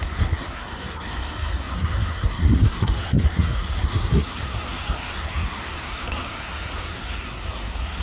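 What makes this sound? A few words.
wind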